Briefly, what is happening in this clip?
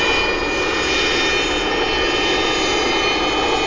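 Electric RC scale model of an Aerospatiale SA-315B Lama helicopter flying past: the rotor noise blends with the steady high whine of an onboard Benedini sound module imitating the turbine.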